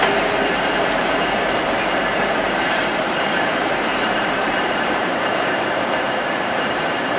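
VIA Rail passenger train rolling slowly over the rails, a steady wheel noise with faint high, steady tones. Near the end there is one short, sharp hiss.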